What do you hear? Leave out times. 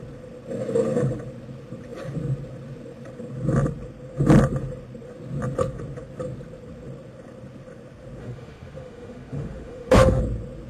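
Steady rushing noise of a sailboat under way under spinnaker, broken by several sharp knocks and bangs.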